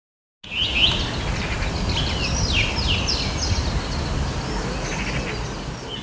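Outdoor birdsong, a run of quick falling chirps and trills, over a steady low background rumble. It starts suddenly after a brief silence.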